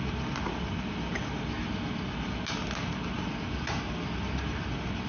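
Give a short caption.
Serrated knife slicing through a pizza on a plastic cutting board, giving a few sharp clicks as the blade knocks against the board.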